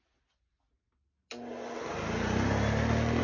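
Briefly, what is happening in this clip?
A run of sharp knocks.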